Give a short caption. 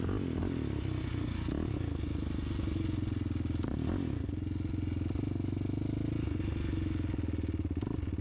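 Tuned Yamaha Raptor sport quad's single-cylinder four-stroke engine revving hard and dropping back again and again as it drifts over loose dirt.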